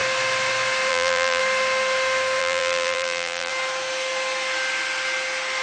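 Homemade wooden, Arduino-controlled CNC mill running while milling acrylic: a steady high-pitched motor whine with a hiss over it. The level dips slightly about three seconds in.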